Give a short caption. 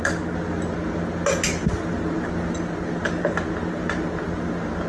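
Metal clamps being handled and tightened: about eight sharp clicks, clinks and knocks at uneven intervals, over a steady low hum.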